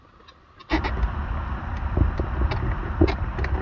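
Hands pushing and rubbing against the plastic glove box liner: a steady scraping rustle with small plastic clicks, starting about a second in.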